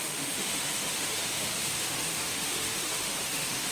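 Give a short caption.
Steady water splashing and churning as a packed school of red tilapia thrashes at the surface of a net pen in a feeding frenzy.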